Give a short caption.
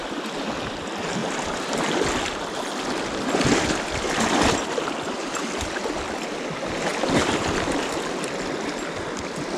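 Rushing water of a river rapid, a steady broad wash.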